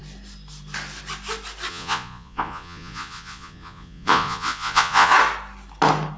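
Kitchen knife sawing through a stack of thin samosa pastry sheets on a plastic cutting board: runs of quick rasping strokes, about five a second, loudest from about four to five seconds in, with one more sharp stroke near the end.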